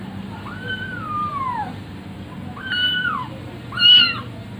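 Young kitten meowing three times, the first a long call falling in pitch, the last the loudest.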